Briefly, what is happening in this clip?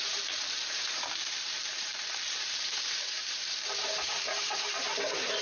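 Fresh spinach and basil leaves sizzling in hot oil in a stainless steel frying pan as they wilt in the sauté-and-blanch step. The sizzle is steady.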